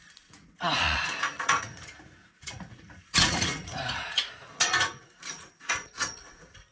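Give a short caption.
Steel well pipe and pipe wrenches clanking and scraping as the sand point's pipe is worked: a run of irregular metallic clatters.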